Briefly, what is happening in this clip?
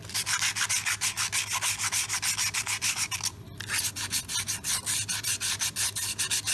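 Sandpaper rubbed by hand around the inside of a motorcycle's brake drum in quick, rhythmic scrubbing strokes, taking soot deposits off the braking surface.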